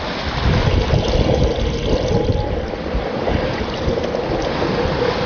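Water rushing along the hull of a Shark 24 sailing yacht under way, picked up by a camera at the waterline; a steady wash of water noise with a low rumble, a little louder from about half a second in.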